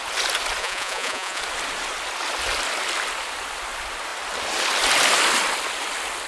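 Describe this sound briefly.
Sea waves washing onto a beach.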